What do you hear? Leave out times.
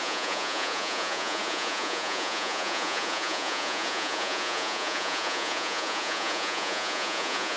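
Several waterfalls pouring down a rock face into a pool: a steady, even rush of falling water, mostly hiss with little deep rumble.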